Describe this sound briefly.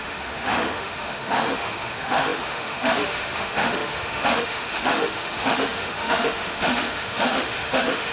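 ČSD class 475.1 steam locomotive starting a passenger train: its exhaust chuffs come faster and faster as it gathers speed, over hissing steam.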